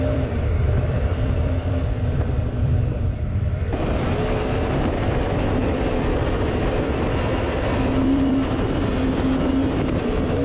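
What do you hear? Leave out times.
A mini jet boat's 1053cc Yamaha four-stroke engine running hard through its jet drive, with water spray hissing. The engine note steps up and down several times as the throttle changes.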